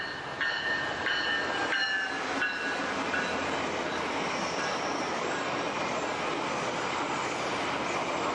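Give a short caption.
Amtrak Cascades train led by a Siemens Charger locomotive approaching and passing, its bell ringing steadily.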